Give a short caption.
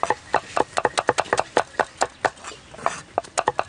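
Kitchen knife slicing shallots on a thick round wooden chopping block.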